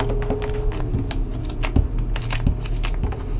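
Game cards being picked up by hand and gathered into a small stack: irregular light clicks and taps of card against card and the playmat.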